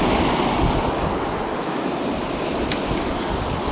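River rapids rushing over rocks, a steady loud wash of water, with wind buffeting the microphone. A single brief click about three seconds in.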